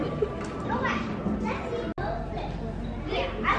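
Indistinct chatter of several voices in a busy room, children's voices possibly among them, with a sudden brief cut in the audio a little past one and a half seconds in.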